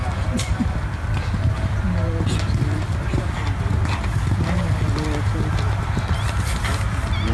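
Horse cantering on grass turf, with irregular hoofbeats and faint voices in the background.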